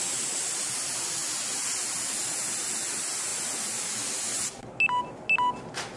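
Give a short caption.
Iwata gravity-feed spray gun hissing steadily as compressed air atomises primer, the trigger let go briefly a few times.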